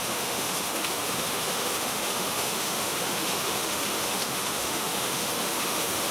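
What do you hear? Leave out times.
Steady rain falling: a dense, even hiss with the patter of individual drops, and no thunder.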